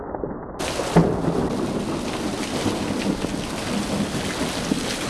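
Rain pouring steadily in a thunderstorm. About half a second in, a sharp, loud thunderclap from a lightning strike, then thunder rumbling on under the rain.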